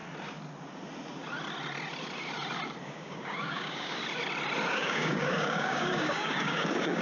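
Electric motor of a Redcat RC monster truck whining, rising and falling in pitch as the throttle is worked. It gets louder about six and a half seconds in.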